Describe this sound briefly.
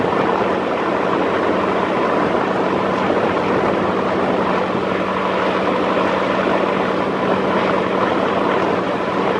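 Steady, unbroken drone of a nearby river passenger launch's diesel engine, a constant low hum with higher tones over a rushing wash of water and wind.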